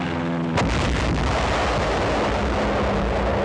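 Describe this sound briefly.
Aerial bombing.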